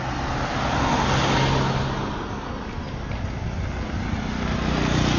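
Road traffic: motor vehicles passing, a low engine hum with tyre noise that swells and fades twice, once about one and a half seconds in and again near the end.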